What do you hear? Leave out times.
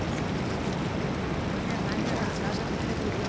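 Sheep carcass being cut up by hand with a knife: a few sharp knocks of the blade over a steady rushing outdoor noise.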